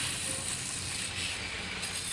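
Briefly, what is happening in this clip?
Belt-driven wood lathe running with a steady hum.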